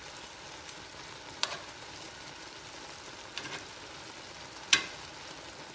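Steak fajita meat with peppers and onions sizzling faintly in a cast-iron skillet, stirred with metal tongs that click sharply against the pan a few times, loudest near the end.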